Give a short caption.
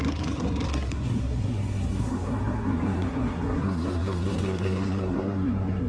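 Vintage modified race car engines running loud and steady, their pitch shifting up and down.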